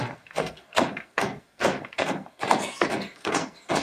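Boots stamping on a stage floor in a marching drill: a quick, slightly uneven run of heavy thumps, about three or four a second, each ringing briefly in the room.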